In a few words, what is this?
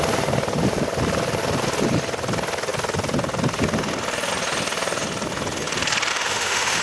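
helicopter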